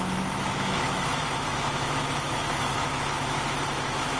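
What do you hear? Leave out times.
Fire truck's diesel engine running steadily in the station bay, with short hisses of the air brakes releasing.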